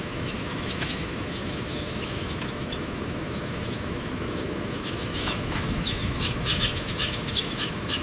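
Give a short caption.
Eurasian tree sparrow fledgling calling with many short, repeated chirps.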